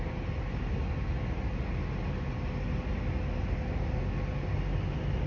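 Steady rumble of semi-truck engines and traffic around a truck parking lot, with a faint steady hum that fades out about five seconds in.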